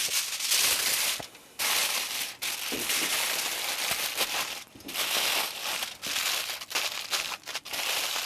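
Aluminium foil crinkling and crumpling as a foil parcel of meat is wrapped in another layer and pressed tight by hand, a run of rustles with short pauses.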